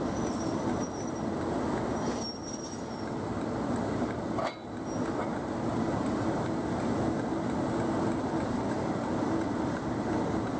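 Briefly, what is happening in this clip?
English Electric V12 diesel engines of Class 37 locomotives running, a loud steady drone.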